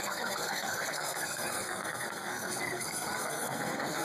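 Electric RC truck's motor whining as it drives fast across grass, the pitch swinging up and down with the throttle in the first second, then a steady rough whir of motor and drivetrain.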